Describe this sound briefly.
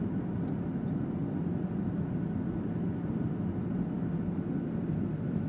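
Steady cabin noise of a Boeing 737-800 in flight: the even rush of air over the fuselage and the drone of its CFM56 turbofan engines, with a low steady hum underneath.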